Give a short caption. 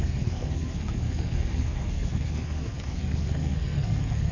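Steady low rumble of motorbike and road traffic from a nearby road, rather noisy, with a thin steady high-pitched whine over it.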